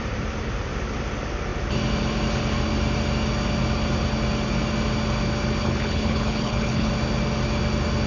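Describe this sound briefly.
Fire trucks' engines running steadily.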